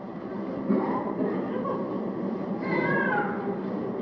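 Audience applauding, swelling in over the first second and holding steady, with a voice calling out above it about three seconds in.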